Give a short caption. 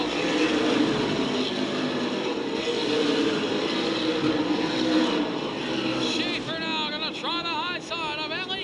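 Super late model stock cars racing on a paved oval, their V8 engines running at racing speed.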